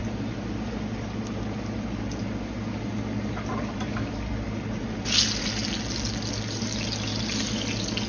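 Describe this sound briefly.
Ripe plantain slices frying in hot oil.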